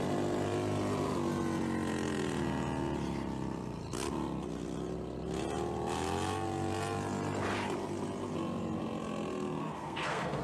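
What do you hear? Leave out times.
Motorcycle engines revving up and down during wheelies. First a large street motorcycle holds long rising and falling revs.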